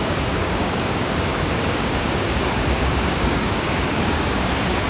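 Steady rushing of Havasu Creek's waterfall cascades, an even, unbroken wash of white-water noise.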